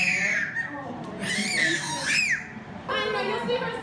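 A toddler crying out in high wailing squeals: two bouts in the first couple of seconds, the second ending in a falling cry.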